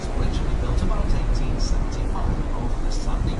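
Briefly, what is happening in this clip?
Open-top tour bus driving slowly, heard from its open upper deck.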